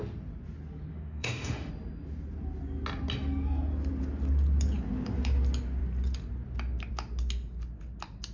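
A cleaver knocks once sharply on a wooden chopping block. Then a metal spoon stirs a ceramic bowl of chopped ingredients and sauce, with repeated small clinks against the bowl's rim and sides.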